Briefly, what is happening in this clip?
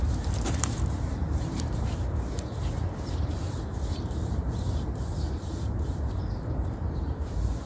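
Paintbrush scrubbing black paint onto a canvas in many short, quick rubbing strokes, over a steady low rumble.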